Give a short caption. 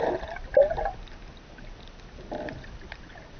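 Muffled water sloshing and gurgling heard through an underwater camera housing beside a boat hull.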